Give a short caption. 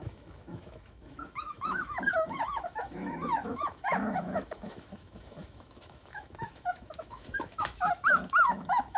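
Young standard poodle puppies squealing and whining in repeated bursts as they jostle under their mother to nurse.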